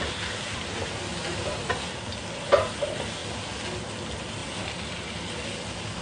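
Squid pieces sizzling in a hot nonstick wok while a spatula stirs and scrapes them, a steady hiss, with two sharp knocks of the spatula on the pan about one and a half and two and a half seconds in, the second louder.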